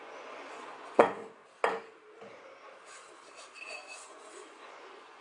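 A glass mixing bowl knocks sharply twice against the countertop, less than a second apart, over the soft rubbing of hands working stiff dough in the bowl.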